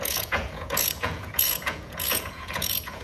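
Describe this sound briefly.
Ratchet wrench with a 1-1/8 in deep-well socket clicking in repeated strokes as it backs the nut off a fifth-wheel hitch's main pivot bolt.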